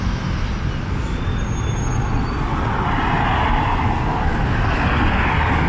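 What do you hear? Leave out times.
Road traffic: cars running and passing, with a steady low rumble and the noise of passing vehicles swelling and fading several times.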